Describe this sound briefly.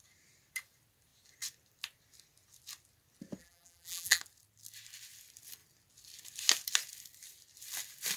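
Clear plastic packaging crinkling and tearing as a figure is unpacked.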